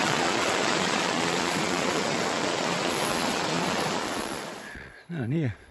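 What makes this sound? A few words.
stream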